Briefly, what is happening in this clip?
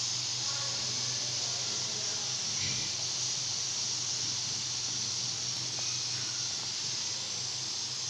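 Hot oil in a wok sizzling steadily as thick besan batter drips through a perforated ladle and the small drops fry.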